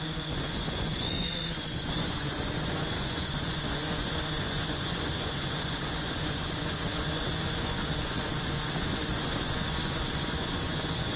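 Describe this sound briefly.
A hexacopter's six brushless motors and 11x5.5 propellers running in flight, a loud steady hum with a high whine above it, heard from a camera mounted on the craft.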